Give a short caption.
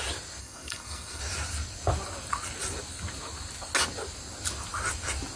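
Eating sounds of a man eating by hand: sharp lip and mouth smacks among fainter chewing clicks.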